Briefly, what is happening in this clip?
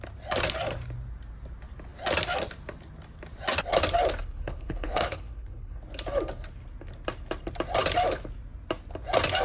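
Cobbler's cylinder-arm shoe-patcher sewing machine stitching a football boot, turned slowly by its wheel.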